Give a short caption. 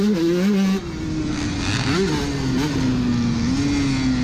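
Kawasaki motocross bike's engine being ridden hard around a dirt track, revving up and dropping off again and again through the throttle and gear changes.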